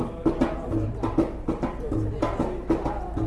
Krishna walk
two krishna guys are walking on the street make sound of drum and bell
21 May 2011, ~14:00